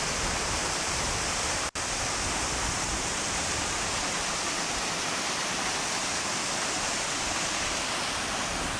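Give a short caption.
Steady rushing of a small waterfall spilling over a rock ledge into a rocky creek.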